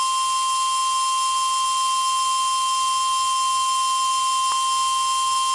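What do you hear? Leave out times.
NOAA Weather Radio 1050 Hz warning alarm tone: one loud, steady, unwavering tone over a light hiss. It signals that a warning broadcast is about to follow.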